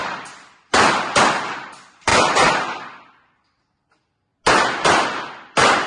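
Handgun shots fired during a practical pistol course of fire, mostly as quick pairs about half a second apart, with a pause of about two seconds midway. Each shot is sharp and rings out with a long echo off the hard walls of the indoor range.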